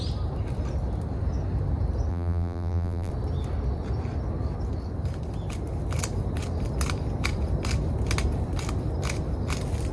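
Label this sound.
campfire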